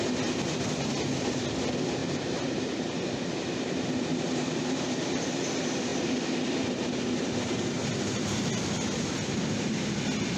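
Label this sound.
freight train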